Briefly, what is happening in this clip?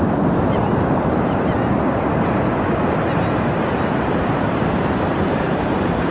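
Ocean surf washing onto a beach.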